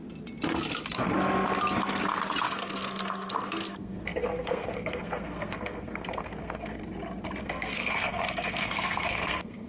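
Liquid poured into a glass mason jar, with glass clinks through the first pour, then a second steady pour of protein shake into the jar that cuts off suddenly about nine seconds in.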